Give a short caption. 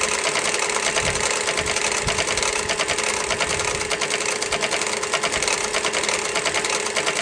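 Electric Singer sewing machine running steadily, stitching a long seam in thin fabric, its motor and needle mechanism making one continuous hum.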